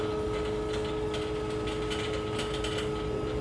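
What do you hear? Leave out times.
Steady machinery hum of pumps and equipment in a boiler and water-heater room, made of several level tones.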